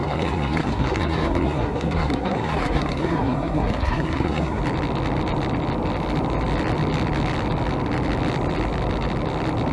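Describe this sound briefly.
Car driving at a steady speed on a sealed country road, heard from inside the cabin: an even, unbroken mix of engine and tyre noise.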